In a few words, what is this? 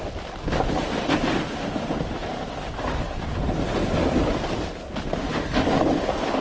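snowboard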